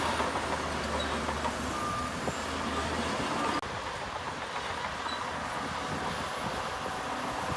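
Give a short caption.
Heavy earthmoving machinery running.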